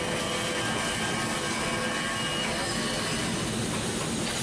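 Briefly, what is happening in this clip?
Steady, loud metalworking-shop machinery noise: a dense running din with high, steady squealing whines over it.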